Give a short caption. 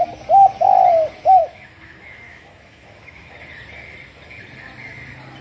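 Caged spotted dove cooing.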